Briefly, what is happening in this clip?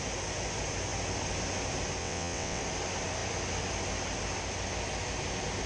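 Hawker Sea Fury T20's Bristol Centaurus radial engine heard from inside the cockpit in flight: a deep, steady drone under a constant rush of air.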